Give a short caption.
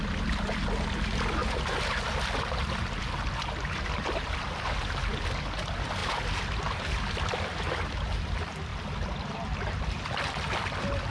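Floodwater rushing across a road and over a fish-trap net, a steady wash of water noise with small splashes.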